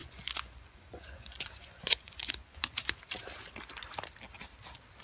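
Boots crunching in frozen snow: a run of irregular, crisp crunches, the sharpest about two seconds in.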